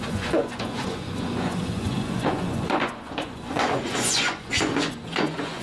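Plastic water tray of an MK TX-4 wet tile saw being slid into the saw's metal frame: a series of knocks and clunks as it is handled and pushed in, with a falling squeal of the tray scraping along about four seconds in.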